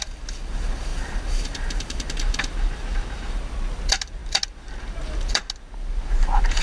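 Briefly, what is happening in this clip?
Tippmann TPX paintball pistol being fired.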